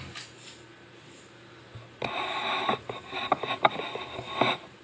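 Close handling noise: a crackly rustle with many sharp clicks from about two seconds in until near the end, as the phone is moved in among the plant's leaves and paper flowers. Two single clicks come right at the start.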